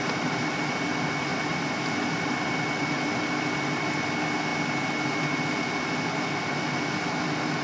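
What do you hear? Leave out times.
Cornmeal-coated red snapper pieces deep-frying in a pan of hot oil: a steady, dense sizzle, with a thin steady high tone running under it.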